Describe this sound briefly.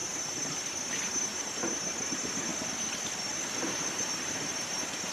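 Water lapping and trickling around a small wooden rowboat as the oars dip and pull, with soft irregular splashes. A steady high-pitched hiss sits above it.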